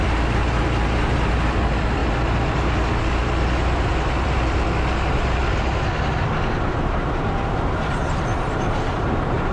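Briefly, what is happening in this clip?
Lorry on the move, heard from under its chassis near the front wheel: a loud, steady rush of road and tyre noise mixed with the engine.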